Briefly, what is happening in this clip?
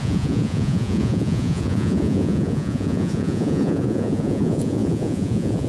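Wind buffeting the microphone outdoors.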